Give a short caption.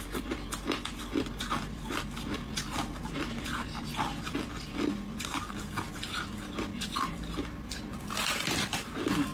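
Freezer frost being bitten and chewed: irregular crisp crunching and crackling of packed ice crystals.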